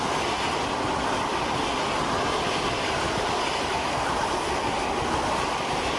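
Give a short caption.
ЭП2Д electric multiple unit passing at speed.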